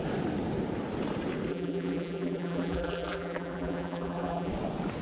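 Steady rush of wind on the microphone over surf washing against a rock ledge.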